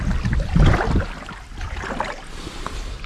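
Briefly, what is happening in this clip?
Shallow river water splashing around wading legs.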